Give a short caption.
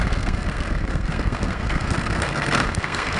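Electric motor and gears of a 1/10-scale Axial Deadbolt RC crawler whining as it drives, heard through its onboard camera, over a steady rumble and rattle from the tyres and chassis on rough ground.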